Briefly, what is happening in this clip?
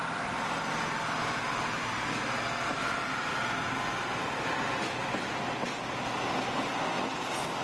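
Redhen diesel railcar's engine running as it moves along the track.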